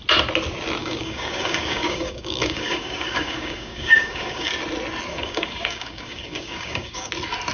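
Hand brace and bit boring into a wooden board, a continuous scraping cut as the bit pulls up shavings, with small ticks from the turning brace. A sharp click comes right at the start and a brief squeak about four seconds in.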